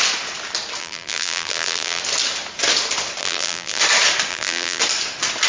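Spatula scraping and pushing a sticky mixture of oats, almonds and dried fruit into a parchment-lined baking tray, with the parchment paper rustling. The sound comes as a series of short scratchy strokes.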